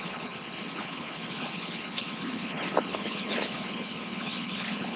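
Steady, high-pitched chorus of night insects, unbroken throughout, with a couple of faint clicks around the middle.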